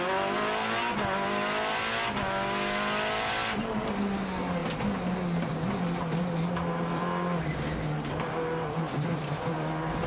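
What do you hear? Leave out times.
Lancia Delta HF Integrale EVO Proto's turbocharged 2.0-litre four-cylinder engine running hard, heard from inside the cabin: the revs climb and fall again and again.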